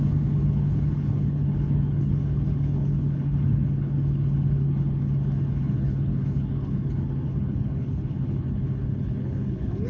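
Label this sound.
jet engine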